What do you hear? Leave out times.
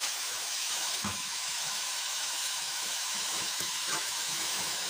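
Onion and spices frying in oil in a steel pot, a faint steady sizzle, with a few light knocks as shredded cabbage is tipped in from a chopping board.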